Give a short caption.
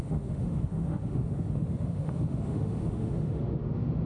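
Motorcycle engine running steadily while riding, with heavy wind noise buffeting the microphone.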